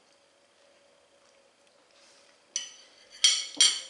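A metal spoon clinking against a china plate three times in quick succession near the end, as it is set down; before that, only a faint steady hum.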